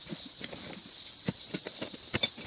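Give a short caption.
A steady high hiss with many scattered clicks and knocks.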